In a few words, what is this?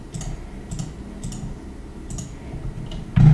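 computer mouse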